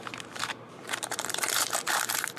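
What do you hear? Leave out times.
Plastic wrapping and a foil trading-card pack crinkling and tearing open as a sealed card box is broken, with many sharp crackles.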